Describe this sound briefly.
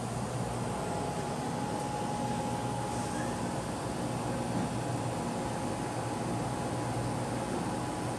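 Steady drone of a Holz-Her Dynestic 7532 CNC nesting router and its shop machinery running, with a constant whine over a low hum.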